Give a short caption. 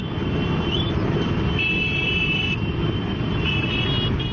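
Many motorcycle and scooter engines running together in a slow procession, with horns honking several times.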